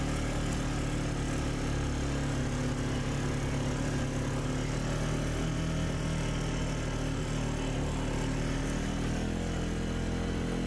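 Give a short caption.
ATV engine running while the quad is ridden along a forest trail.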